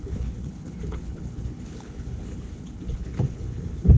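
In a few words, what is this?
boat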